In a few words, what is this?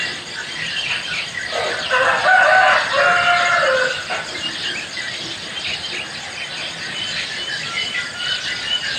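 rooster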